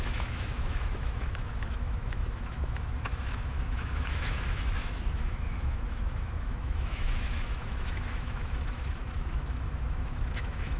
path of seasons, Piramida, Maribor, Slovenia - silence of written words
walk with two long strips of thin paper, covered with written words, crickets, flies, birds, wind through paper and grass ears
Vzhodna Slovenija, Slovenija, 8 June 2013